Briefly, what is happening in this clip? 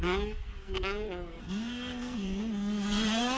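5-inch FPV racing quadcopter's motors and propellers whining, the pitch rising and falling with each throttle change.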